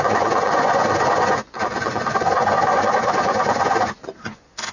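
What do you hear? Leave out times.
Metal part clamped in a bench vise being cut and filed by hand: four spells of quick back-and-forth scraping strokes with short pauses between, the last spell quieter and made by a flat file pushed two-handed across the work.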